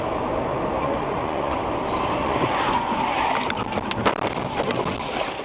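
Steady road and engine noise of a moving car, picked up by a dashcam inside the cabin. A few sharp knocks come near the end, the loudest about four seconds in.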